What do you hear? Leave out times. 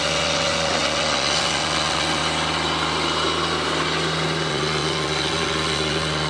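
Horizontal directional drilling rig's engine running at a steady, unchanging pitch while it drives the drill for a geothermal ground loop.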